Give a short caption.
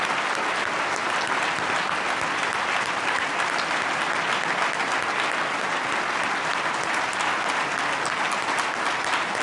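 Large audience applauding steadily at length.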